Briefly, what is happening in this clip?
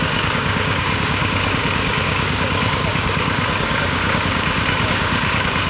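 Small diesel tractor engines running steadily while plowing, chiefly the T-25's two-cylinder air-cooled diesel.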